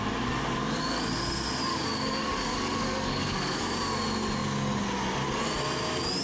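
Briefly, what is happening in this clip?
A modified off-road 4x4's engine running under load as the vehicle winches itself through deep mud, with the high whine of the front winch wavering in pitch as the load changes.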